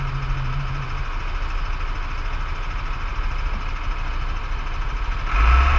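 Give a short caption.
Motorcycle idling at a traffic light.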